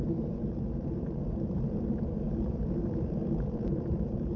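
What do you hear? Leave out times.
Wind rushing over the microphone of a bicycle-mounted camera on a fast road descent: a loud, steady, low roar mixed with tyre noise on the asphalt.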